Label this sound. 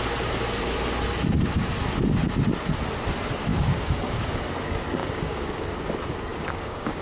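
car engine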